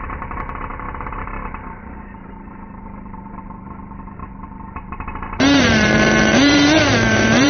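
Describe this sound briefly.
Kyosho GP nitro glow engine of an RC touring car running at a quiet, muffled idle.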